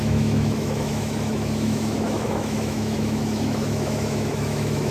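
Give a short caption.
Motorboat engine running steadily at cruising speed, with the rush of water from the wake beneath it.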